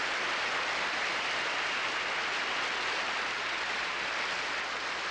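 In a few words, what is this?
applause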